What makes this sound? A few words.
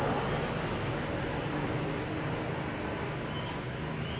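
background noise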